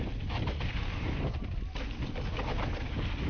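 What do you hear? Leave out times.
Wind rush on the microphone and the rumble of a mountain bike rolling fast down a dirt trail, with many small knocks and rattles from the rough ground.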